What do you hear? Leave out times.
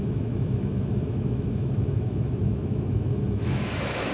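Steady low drone of a propeller aircraft heard from inside the cabin.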